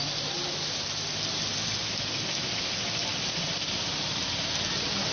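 Heavy rain pouring down steadily, an even hiss of rain falling on streets and rooftops, with a faint low hum underneath.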